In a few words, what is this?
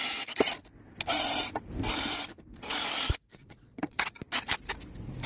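power drill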